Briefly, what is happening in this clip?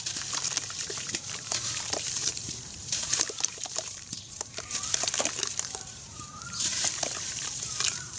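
Soaked slabs of charcoal ash being squeezed and crumbled by hand in a plastic tub of water: wet, gritty crunching with sloshing and splashing, in many short strokes.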